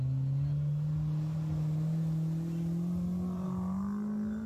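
Suzuki Jimny 4x4's engine revving hard under load as it drives through deep mud, its pitch climbing steadily throughout, with the tyres spinning and throwing mud.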